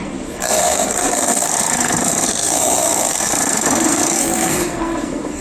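Small electric motor and fan of a homemade plastic-bottle vacuum cleaner, switched on about a second in and then running with a steady, high-pitched whir, dipping slightly near the end, as it sucks up bits of paper.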